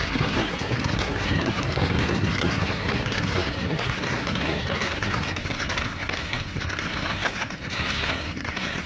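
Touring skis and poles crunching and scraping on firm snow as a group skins uphill: a continuous crackly noise dotted with many small clicks.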